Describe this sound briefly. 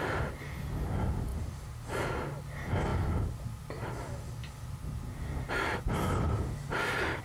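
A woman breathing heavily in a run of sighs.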